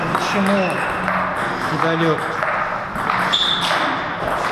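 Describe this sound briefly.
Table tennis play: the plastic ball clicking off rubber-faced paddles and bouncing on the table in rallies, with breaks between points, over indistinct voices.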